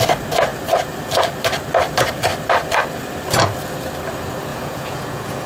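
Kitchen knife chopping fresh broad bean pods into thin rounds on a wooden cutting board: quick, crisp strokes about four a second for three seconds, then a single duller knock.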